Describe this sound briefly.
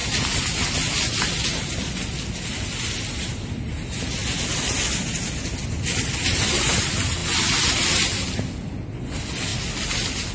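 Dry fallen leaves rustling and crunching under two dogs running and playing through them.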